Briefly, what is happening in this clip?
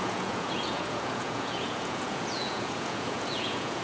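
Outdoor woodland ambience: a steady rushing background noise.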